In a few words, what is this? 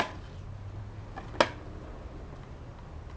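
kettle lid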